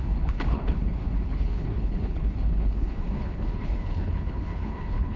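Cabin noise inside an Airbus A320-family jet rolling on the runway after touchdown: a loud, steady deep rumble of the engines and the landing gear on the runway, with a faint steady whine above it.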